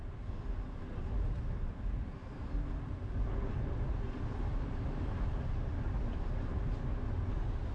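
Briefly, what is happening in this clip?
Steady low rumble of wind buffeting a GoPro Hero 10 Black's microphone as a bicycle rides along.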